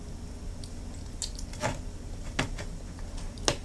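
A few short clicks and soft squelches from handling a plastic squeeze bottle of grape jelly, the sharpest a knock near the end as the bottle is stood on the tray.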